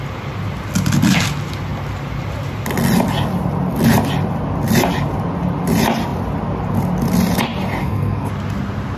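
Knife cutting through a wedge of raw cabbage on a wooden chopping board: about six crisp crunching cuts, each ending in a sharp knock of the blade on the board, roughly a second apart.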